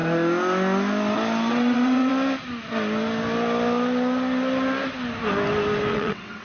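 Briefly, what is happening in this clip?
Historic rally car engines revving hard on a twisty tarmac stage. Revs climb through the gears, drop sharply on braking into hairpins and rise again on the exits, over several separate passes that break off abruptly.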